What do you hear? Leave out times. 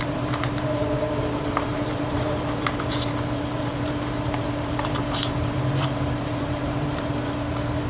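Paper being folded and creased by hand: scattered small clicks and crinkles over a steady low hum.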